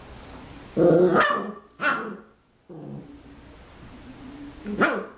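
Puppy barking during rough play: a longer bark about a second in, a short sharp one a second later, and another about five seconds in.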